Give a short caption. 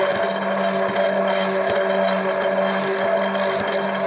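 Hand-held immersion blender running at a steady pitch with its blade in a glass jar of milk, sugar and cocoa, while oil is poured in slowly to emulsify the mixture into chocolate spread.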